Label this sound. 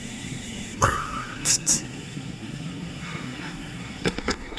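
kettle lid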